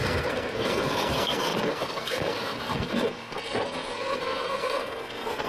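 Radio-controlled monster trucks racing on dirt: their motors running and revving and tyres scrabbling, with a few sudden thumps as they hit the ramps.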